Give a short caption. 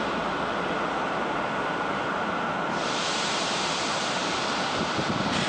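Steady rushing hiss with a faint constant whine from an SNCF BB 26000 electric locomotive's cooling blowers.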